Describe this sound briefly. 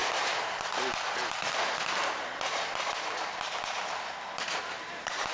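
Blank gunfire from a battle reenactment: scattered single shots.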